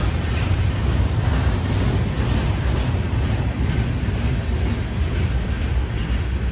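Freight cars of a manifest train rolling past close by: a steady, loud rumble of steel wheels on the rails, without a break.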